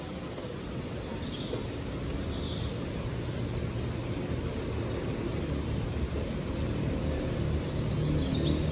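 Outdoor ambience: a steady low rumble with a bird chirping. Near the end the bird gives quick runs of repeated high notes.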